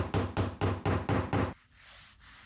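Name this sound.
hammer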